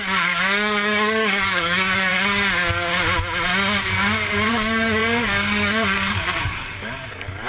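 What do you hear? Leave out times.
Motocross bike engine heard from the rider's helmet camera, revving up and backing off again and again as the throttle is worked around the track, over a steady rush of wind on the microphone.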